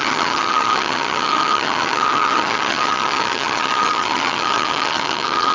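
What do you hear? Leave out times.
Fire engine reversing into its firehouse.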